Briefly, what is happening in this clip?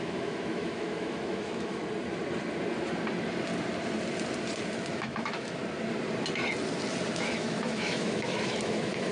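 Food sizzling and frying in hot olive oil in a pan, steady throughout.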